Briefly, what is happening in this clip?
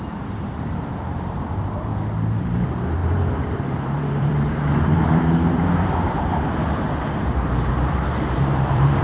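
A Tatra T3-VPSt tram approaching and passing close by, running along with street traffic.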